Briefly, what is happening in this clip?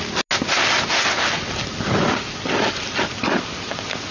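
Hands rubbing and swirling flour across a woven bamboo tray.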